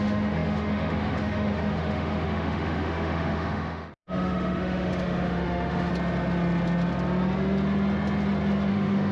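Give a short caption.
Kubota compact tractor's diesel engine running steadily under load.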